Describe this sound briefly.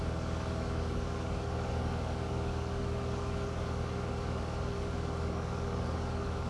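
Light single-engine airplane's piston engine and propeller running steadily in flight, heard from inside the cockpit as a constant, unchanging drone.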